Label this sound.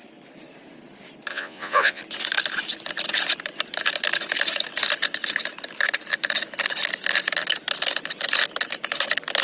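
hose handling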